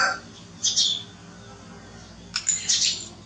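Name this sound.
rooster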